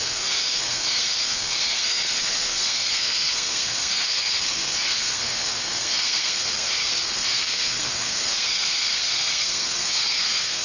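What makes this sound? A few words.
angle grinder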